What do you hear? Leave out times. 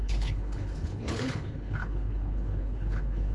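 A few light clicks and knocks as a USB cable and small objects are handled on a workbench, over a steady low hum.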